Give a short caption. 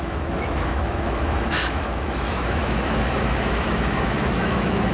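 GE Dash 8-40BW diesel-electric locomotive's V16 engine running as the unit passes close by, its low drone building steadily in loudness.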